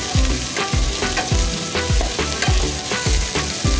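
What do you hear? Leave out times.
Sliced onions and mixed vegetables sizzling in hot oil in a non-stick kadai while being stir-fried, with repeated scrapes and taps of a wooden spatula against the pan.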